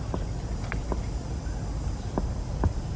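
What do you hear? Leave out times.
Steady chorus of insects.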